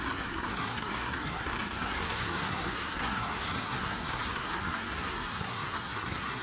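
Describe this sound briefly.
Side-by-side UTV driving on a paved road.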